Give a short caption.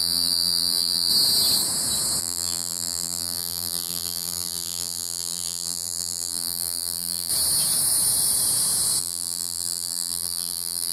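A dense chorus of insects: a steady, very high shrill over a pulsing buzz a little lower.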